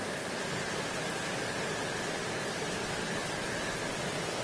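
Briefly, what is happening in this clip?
Steady rain falling, an even hiss.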